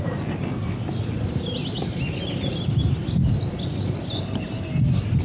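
Outdoor ambience: a low, uneven rumble with faint bird chirps from about one and a half to three and a half seconds in.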